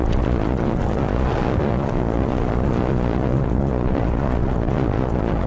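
Loud wind noise buffeting a camera microphone on a downhill mountain bike descending a dirt trail at speed, mixed with the rumble of the bike over the rough ground.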